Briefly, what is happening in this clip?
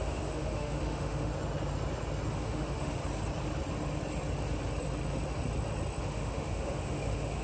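Crawler rice combine harvester with a Hino diesel engine running steadily under load while cutting rice, with a thin, steady high whine above the engine noise.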